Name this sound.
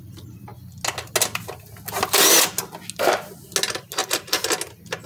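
cordless drill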